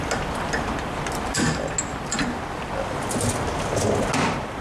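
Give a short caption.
Scattered light clicks and clinks of small metal engine parts and hand tools being handled and set down on a workbench.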